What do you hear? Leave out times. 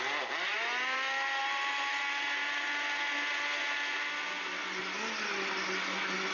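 Countertop blender pureeing peeled tomatoes.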